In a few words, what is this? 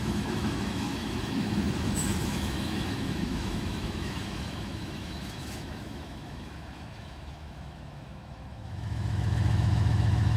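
freight train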